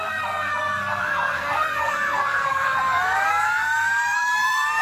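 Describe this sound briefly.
Several emergency vehicle sirens, from fire trucks and an ambulance, sounding at once.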